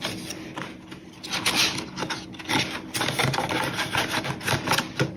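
Paper banknotes and cash envelopes being handled in a ring budget binder: soft paper rustling with scattered light clicks and taps.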